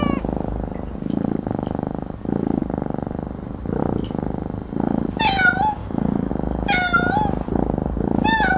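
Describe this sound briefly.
Domestic cat purring steadily, with seven short meows scattered through.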